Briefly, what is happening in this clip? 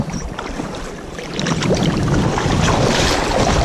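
Shallow river water splashing and sloshing around wading legs, with wind buffeting the microphone.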